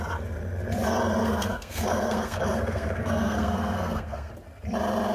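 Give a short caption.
Dog play-growling in a tug-of-war over a rope toy.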